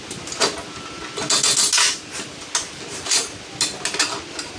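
Metal clicks and clanks as a steel tubular extension arm is handled and fitted into a folding saw stand: a quick run of sharp clicks about one and a half seconds in, then scattered single knocks.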